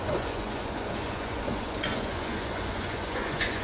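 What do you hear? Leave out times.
Fried tilapia and tomato sauce frying in a frying pan, a steady sizzle, with a few short taps of the spatula against the pan.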